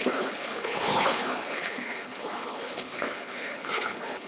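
Wooden spoon stirring sliced onions into wet, simmering beef mince in a steel pot, a squelching, scraping sound with a few light knocks of the spoon against the pot, the sharpest near the end.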